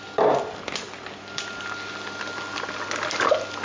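A sharp knock about half a second in, then a cut-open vacuum bag of venison sauerbraten in sauce being tipped into a stainless saucepan, the sauce pouring and sliding out with soft wet sounds near the end.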